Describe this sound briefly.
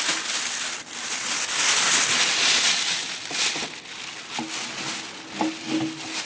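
Plastic bag crinkling and rustling as it is handled.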